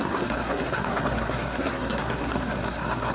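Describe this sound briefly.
A pot of herbal tea, fresh greens in water, boiling on the stove: steady bubbling with a busy crackle of small pops.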